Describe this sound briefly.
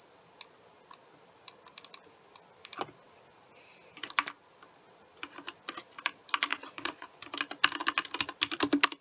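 Typing on a computer keyboard: a few scattered keystrokes.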